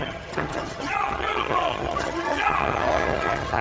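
Sharp thuds of kickboxing strikes landing during an exchange and clinch, two of them close together near the start, with voices carrying over them throughout.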